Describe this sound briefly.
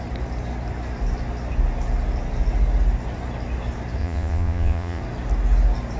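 Aquarium running: steady trickling, bubbling water with a low, steady hum underneath.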